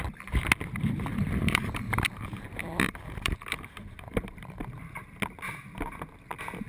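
Scuba diver's exhaled bubbles from the regulator, recorded underwater: a low bubbling swell about one and a half seconds in and another near the end, with scattered clicks and crackles between.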